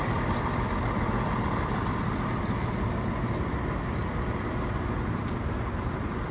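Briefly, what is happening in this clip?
LNER Azuma train departing, its steady hum and rumble slowly fading as it pulls away.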